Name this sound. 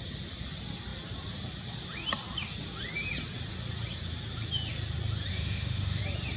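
monkey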